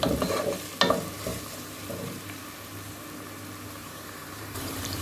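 Chopped onions sizzling in olive oil in a nonstick pot. A wooden spoon stirs them and knocks against the pan twice in the first second or so, then a steady sizzle is left.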